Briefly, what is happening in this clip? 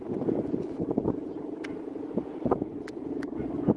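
Steady droning hum from the guangan, the humming bow fitted across the top of a large Balinese bebean kite flying overhead, its pitch wavering slowly as the wind changes. Gusts of wind buffet the microphone throughout.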